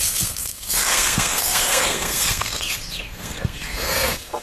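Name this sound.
broom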